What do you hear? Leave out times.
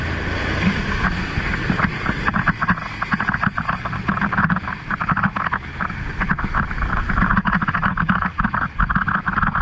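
A Honda side-by-side UTV's engine runs steadily while it drives through shallow river water. The tyres churn and splash the water in a dense, crackling wash over the engine drone.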